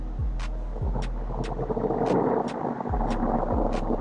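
A deck of playing cards handled and cut on a close-up mat, heard faintly as a few soft clicks over low hiss and a steady hum.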